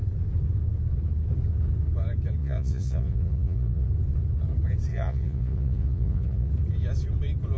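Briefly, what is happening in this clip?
Steady low rumble of a car driving on a paved road, heard from inside the cabin.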